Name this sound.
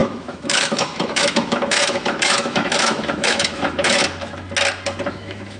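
ratchet wrench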